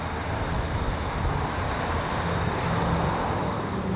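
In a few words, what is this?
train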